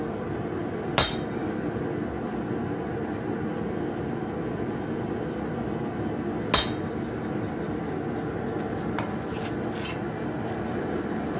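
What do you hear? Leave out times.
Hand hammer striking steel on an anvil.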